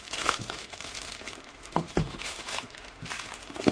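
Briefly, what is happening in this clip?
Clear plastic shrink wrap being torn and peeled off a cardboard box by hand, crinkling and crackling in irregular bursts throughout.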